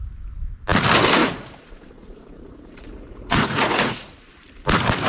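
Shotgun shots fired at incoming ducks: three sharp reports, about a second in, about three and a half seconds in, and near the end. Each is followed by a short echo, and the last has a second, fainter crack right behind it.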